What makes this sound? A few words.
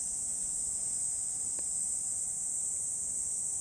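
insects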